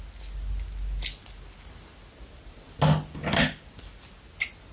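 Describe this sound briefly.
Hands squeezing a slime-filled rubber balloon.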